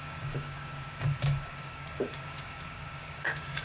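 A few scattered light taps and clicks of trading cards being handled and set down on a tabletop, the sharpest about three and a half seconds in. A faint steady hum runs underneath.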